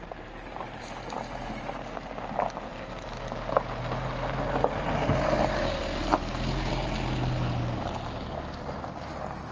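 An SUV drives past on a dirt and gravel track: engine and tyres growing louder for several seconds, loudest just past the middle, then fading, with a few sharp clicks of stones under the tyres.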